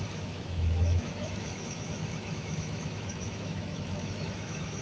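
Ferry boat's engine running with a steady low drone, with water rushing past the hull. A brief louder low rumble comes about half a second in.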